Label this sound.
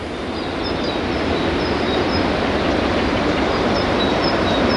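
ambient noise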